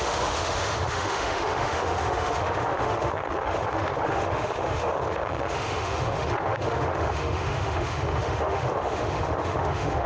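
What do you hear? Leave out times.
Steady road and wind noise of a car driving at speed, heard from inside the cabin.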